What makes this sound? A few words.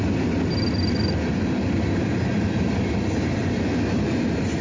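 freight train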